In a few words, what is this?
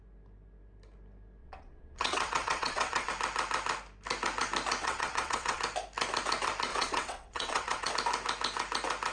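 gel blaster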